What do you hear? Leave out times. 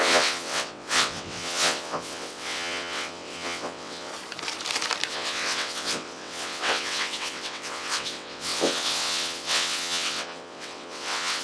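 Plastic bags and bubble wrap crinkling and rustling in irregular bursts as a laptop power adapter and its power cable are handled and unwrapped.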